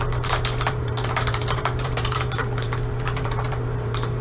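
Typing on a computer keyboard: quick runs of keystrokes that thin out after about three seconds, with a few more near the end. A faint steady hum runs underneath.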